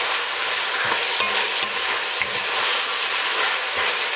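Bacon, onion, garlic and habanero sizzling in a hot pan on high heat, with a utensil stirring through it in short, irregular strokes as the pan heats back up.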